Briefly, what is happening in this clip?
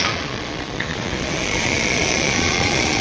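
Steady background hiss and hum of a busy station concourse.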